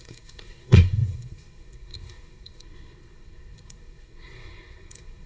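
One sharp knock on the desk about half a second in, followed by faint clicks and light paper handling as hands fold and fit the pieces of a paper pop-up card.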